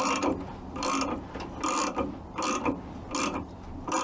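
Wrench ratcheting on the generator pulley nut of a VW Type 1 engine: a short rasping clatter with each back-swing, repeated about every 0.8 s, six times.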